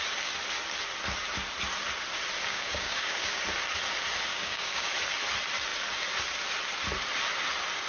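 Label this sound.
frying pan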